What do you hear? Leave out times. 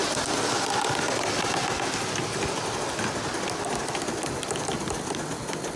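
1/32 scale live-steam model of NSWGR locomotive 3820 running with a goods train: fast, irregular clicking and rattling of the wheels and wagons on the track, over a steady noise.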